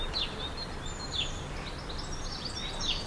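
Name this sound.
birds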